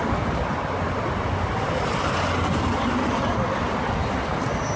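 Busy city street traffic: a steady rumble of passing cars with a faint murmur of voices.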